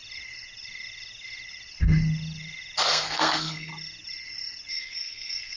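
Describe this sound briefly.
Night insects chirping steadily in several pulsing high tones.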